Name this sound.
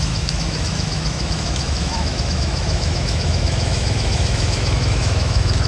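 vehicle engine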